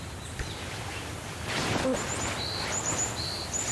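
Small birds chirping in short, high, repeated calls over a soft rustling background that grows louder about halfway through.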